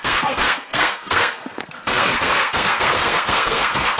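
Rapid volley of police handgun fire from two officers: a string of separate, quick shots in the first second and a half, then a dense run of closely spaced shots for nearly two seconds, picked up close on an officer's body camera.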